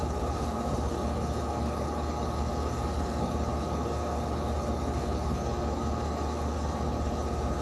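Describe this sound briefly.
Outdoor condensing unit of a 2013 Carrier Sentry central air conditioner running steadily: a deep, even hum with a few steady higher tones over a rushing fan noise.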